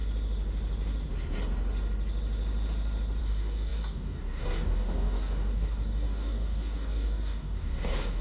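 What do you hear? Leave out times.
Turbocharged Zetec four-cylinder engine of a Mk1 Ford Fiesta running through its newly built full exhaust system, which was made to tame its noise.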